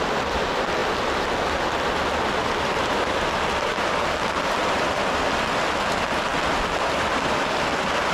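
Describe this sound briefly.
Steady rush of the Azusa River running over its gravel bed, mixed with falling rain: an even, unbroken hiss of water.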